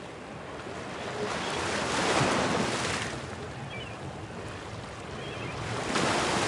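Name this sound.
waves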